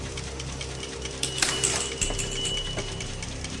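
Small balls dropping through a clear plastic pegboard tower, a scatter of light irregular ticks starting about one and a half seconds in, over a steady low hum with a faint high whine.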